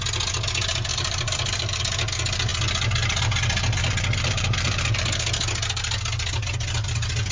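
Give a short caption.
Buick 225 Dauntless V6 in a 1948 Willys CJ-2A Jeep, idling steadily through a newly installed dual straight-pipe exhaust, with a deep steady note.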